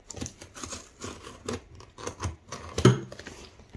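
A knife blade cutting along duct tape on a cardboard box: a string of short scrapes and clicks, the loudest about three seconds in.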